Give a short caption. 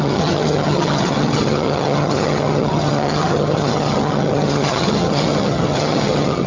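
Foosball play on a Bonzini table: repeated sharp clacks of the ball being struck and of rods and handles knocking. Under them runs a steady murmur of voices in a large hall.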